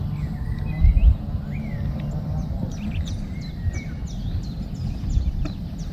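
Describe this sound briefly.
Small birds chirping and twittering many times over a steady outdoor background, with short rising and falling calls.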